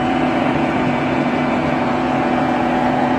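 Mingda Magician Pro 2 3D printer's fans running after a finished print: a steady hum with a few constant tones and no changes.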